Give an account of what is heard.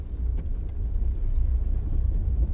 Sound effects > Vehicles
100525 2240 ermesinde carro tascamdr-40x 001
Sunday, May 11th Around 6:20 pm In Ermesinde Car (fx-v) Tascam dr-40x recorder Recorded outdoors, close to the sound source 100525_2240_ermesinde_carro_tascamdr-40x_01
car, driving, vehicle